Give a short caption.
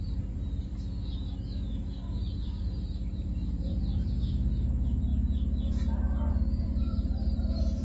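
Outdoor ambience of birds chirping in quick, repeated twitters throughout. A steady high-pitched tone runs behind them, over a low rumble.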